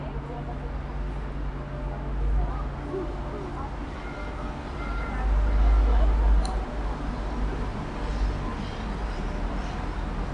Innstraße, Innsbruck, Österreich - girls talk
girl playing with friendship